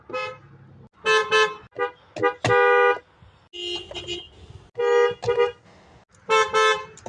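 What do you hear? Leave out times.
Car horns sounded in short toots, about a dozen in quick groups of one to three, from several different cars, the pitch changing from car to car.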